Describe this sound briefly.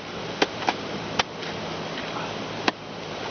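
Scattered sharp clicks and knocks at irregular intervals from hand-digging in the bottom of a dirt pit, over a steady background hiss.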